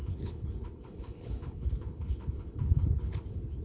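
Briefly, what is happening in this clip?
Plastic-sleeved nail sticker sheets being handled and shuffled: soft rustling and crinkling with scattered small clicks, over a low rumble.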